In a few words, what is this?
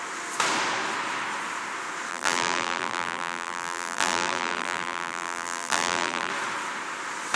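forging hammer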